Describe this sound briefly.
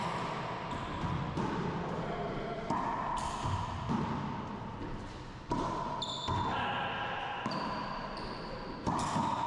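Racquetball rally in an enclosed court.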